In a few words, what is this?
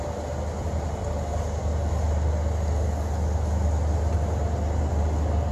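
ship engine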